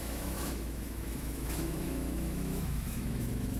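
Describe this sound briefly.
Straight razor scraping stubble in a few short strokes, over a steady low rumble of street traffic.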